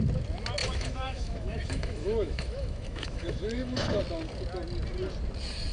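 BMX bike rolling on asphalt, with a steady low rumble and several sharp clicks and knocks from the bike, under distant voices.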